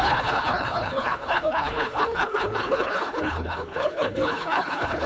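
Several people laughing and chattering, their voices overlapping.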